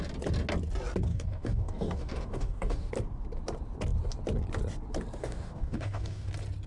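Freshly landed jack crevalle flopping on a boat's deck: irregular thumps and slaps of its body and tail against the deck, about two a second.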